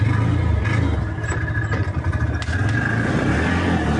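Engine of an open off-road vehicle running as it drives, a steady low pulsing, with clattering and scraping from the vehicle.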